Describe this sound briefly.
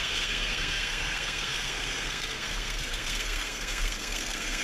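Engine of a KTM 125 two-stroke enduro motorcycle, heard from the rider's helmet, accelerating along a rough track. Its pitch climbs repeatedly and drops back with each shift or roll-off, with stretches of steadier running in between.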